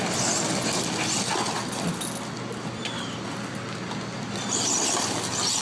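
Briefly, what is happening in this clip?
Scuffling and crunching on loose gravel as a dog scrambles after a remote-control car.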